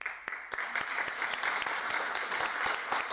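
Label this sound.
applause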